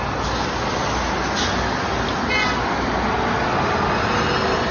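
Steady hum of street traffic, with a short high beep about two and a half seconds in.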